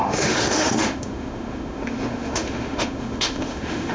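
A mouthful of spicy stir-fried instant noodles slurped in during the first second, followed by quiet chewing and a few small clicks.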